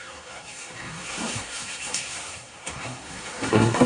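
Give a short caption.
Handling noises around a bath.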